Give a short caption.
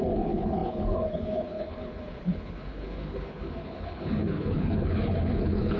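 Engines of heavy trucks rumbling close by in slow road traffic, with a moaning whine on top.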